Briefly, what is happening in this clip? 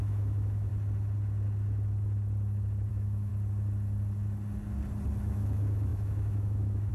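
Bombardier Q400's Pratt & Whitney PW150A turboprop engine and six-bladed propeller at takeoff power, heard from inside the cabin beside the nacelle: a loud, steady deep drone with a higher hum above it, through the takeoff roll and climb-out.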